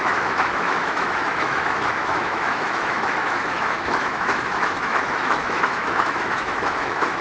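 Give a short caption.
An audience applauding steadily.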